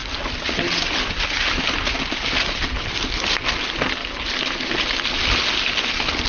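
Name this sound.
bike tyres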